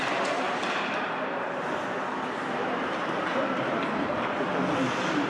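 Ice hockey rink game sound: a steady wash of skates on ice and spectator chatter, with a few short sharp clacks of sticks and puck.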